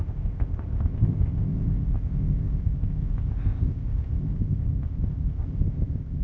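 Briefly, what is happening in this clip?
Wind buffeting a GoPro's microphone as a mountain bike rolls fast down a dirt trail, a steady low rumble of wind and tyres.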